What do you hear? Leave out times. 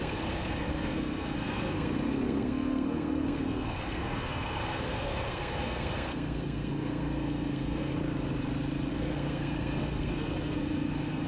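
Dirt bike engine running steadily under way on a trail.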